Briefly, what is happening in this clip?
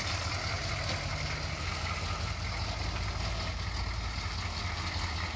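Chevrolet K5 Blazer's 6.2-litre diesel V8 running steadily at low revs as the truck crawls over rocks.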